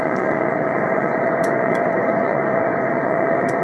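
Steady hiss from a Yaesu FT-847 transceiver receiving the JO-97 satellite's 145 MHz downlink in upper sideband, cut off sharply above about 2 kHz by the sideband filter, with a single steady tone running through it. The passband is empty: no station answers the call.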